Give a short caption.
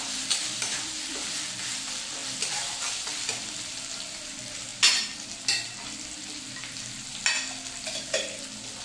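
Chopped onions and ginger-garlic paste sizzling as they fry in oil in a steel kadai, with a steel spatula scraping and clinking against the pan as they are stirred.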